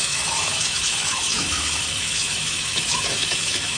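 Water spraying steadily from a handheld sprayer hose onto a wet dog's fur in a tub.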